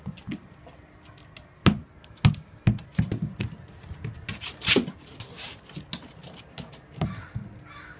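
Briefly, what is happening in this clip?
A dog moving about on a concrete and wooden porch after a tennis ball: irregular sharp clicks and knocks of claws, collar tags and the ball, coming in clusters.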